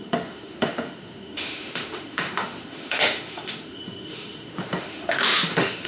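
Kitchenware handling: a spoon and a metal pot knocking and scraping against a glass food container, in scattered clinks and clicks. Two louder clacks come near the end, as the container and its snap-on lid are handled.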